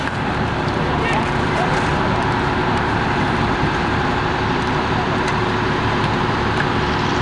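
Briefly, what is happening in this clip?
Soundtrack of an insurgent mortar team's own handheld video played back through speakers.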